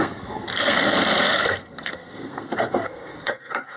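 Sewing machine stitching a short seam in cloth, a run of about a second, then stopping. A few sharp clicks follow near the end as tailor's scissors are handled at the fabric.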